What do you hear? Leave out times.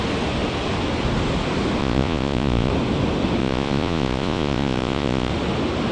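Surf breaking and washing steadily onto the beach.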